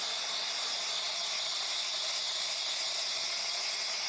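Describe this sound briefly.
Miniature 15-inch-gauge steam locomotive standing in steam, with a steady high hiss of escaping steam at an even level.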